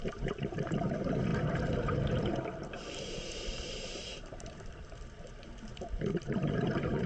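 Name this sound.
scuba regulator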